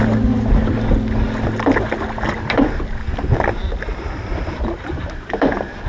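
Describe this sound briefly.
Fishing boat on the open sea: a low wash of water and wind noise broken by about five sharp, irregular knocks and slaps against the boat.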